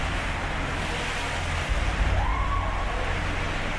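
Water sloshing and surging in a cruise ship's indoor swimming pool as the ship rolls in heavy seas, over a heavy, steady low rumble. A brief tone rises and falls a little after halfway.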